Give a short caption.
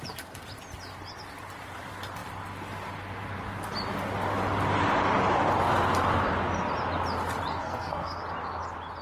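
Small birds chirp in short bursts.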